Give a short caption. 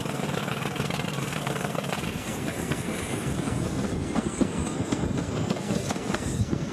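Class 50 diesel locomotives with English Electric 16-cylinder engines working hard under power, a loud, steady engine sound.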